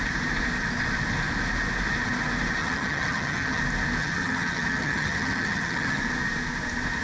Soundscapes > Nature
Dendrophone is a site-specific sound installation by Peter Batchelor located in Alice Holt Forest, Surrey, UK, that transforms local environmental data into immersive sound textures. These recordings are made directly from the installation’s multichannel output and capture both its generative soundscape and the ambient natural environment. The sounds respond in real-time to three key ecological variables: • Humidity – represented sonically by dry, crackling textures or damp, flowing ones depending on forest moisture levels. • Sunlight energy – conveyed through shifting hissing sounds, juddery when photosynthetic activity is high, smoother when it's low. • Carbon dioxide levels – expressed through breathing-like sounds: long and steady when uptake is high, shorter and erratic when it's reduced. The installation runs on a DIY multichannel system based on Raspberry Pi Zero microcomputers and low-energy amplifiers.
alice-holt-forest, artistic-intervention, data-to-sound, Dendrophone, field-recording, modified-soundscape, natural-soundscape, nature, phenological-recording, raspberry-pi, sound-installation, soundscape, weather-data